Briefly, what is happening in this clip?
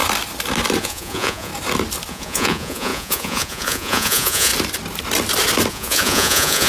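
Soft white frost ice crunched and chewed close to the microphone: a dense run of crackling bites, with the crunch of ice handled in a plastic-gloved hand.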